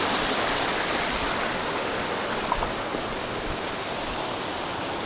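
Small cascades on a rocky mountain stream, water pouring over and between boulders in a steady, even rush.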